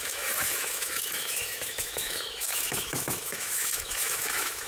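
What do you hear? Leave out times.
Rustling and crackling of windmill palm seedling fronds and dry leaves against a plastic pot as the pot is tipped on its side and the root ball is worked loose by hand.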